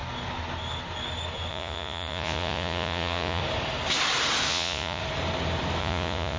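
Semi truck's diesel engine rumbling steadily as the rig pulls in and stops. About four seconds in, a sharp hiss of air of about a second from the air brakes.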